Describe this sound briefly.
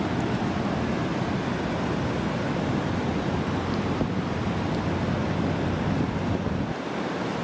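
Whitewater rapids of the upper Niagara River rushing steadily, an even, unbroken wash of churning water.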